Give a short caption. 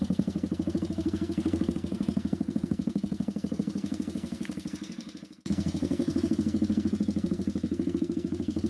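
Kurz RT1 Enduro pit bike's small single-cylinder engine idling steadily on choke after a cold start.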